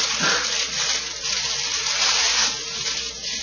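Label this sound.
plastic bag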